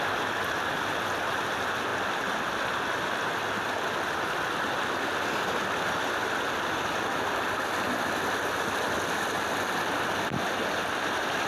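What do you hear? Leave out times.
Swollen River Severn in flood, its water rushing steadily past the bank.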